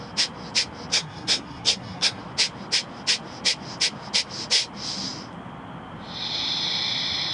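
Kapalabhati (shining skull) breathing: a run of about fourteen sharp, forceful exhales through the nose, nearly three a second, that stops about five seconds in. It is followed by a short puff of breath and then one long, slow breath.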